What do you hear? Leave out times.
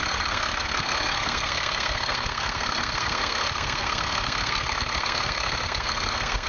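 Caterpillar C7 inline-six diesel engine idling steadily, heard up close at the engine bay.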